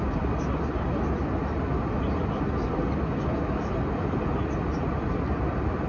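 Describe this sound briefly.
Steady airliner cabin noise in flight: an even rush with a strong low rumble.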